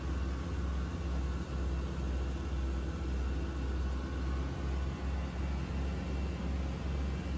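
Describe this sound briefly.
Homemade twin-engine light aircraft's engines and propellers droning steadily in flight, heard from inside the cockpit.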